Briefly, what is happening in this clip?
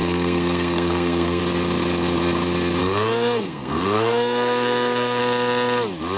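Engine of a large radio-controlled Yak 55 aerobatic model airplane running steadily close by.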